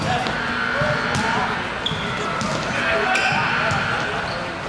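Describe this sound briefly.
Volleyball rally in a large gym: the ball is hit sharply again and again, with players' voices calling out over it, echoing around the hall.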